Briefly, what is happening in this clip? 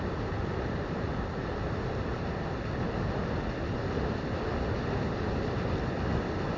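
Paddle steamer Waverley under way and approaching.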